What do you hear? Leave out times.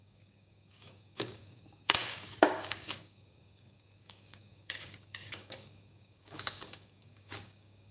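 Irregular light clicks and clinks of utensils against dishes, some in quick clusters.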